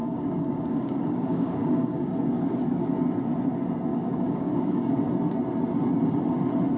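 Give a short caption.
Steady mechanical drone of a blacksmith's forge running.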